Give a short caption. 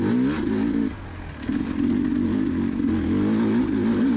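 Dirt bike engine under the rider's throttle on a trail, revving up and down with frequent brief throttle-offs as speed changes.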